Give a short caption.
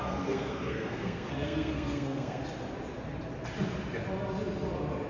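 Indistinct voices of several people talking, blurred together and echoing in a large rotunda.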